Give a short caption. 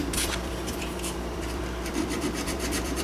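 Abrasive cloth strip worked shoeshine-style around a steel gun barrel: quick, uneven rubbing strokes one after another, cleaning up the metal around freshly soldered tenons.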